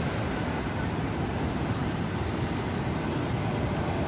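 Muddy floodwater of a river in flash flood rushing past in a steady, even noise.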